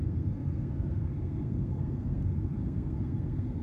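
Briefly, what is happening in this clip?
Cabin sound of a Boeing 787-8 on its takeoff roll and lift-off: a loud, steady rumble of the engines at takeoff thrust.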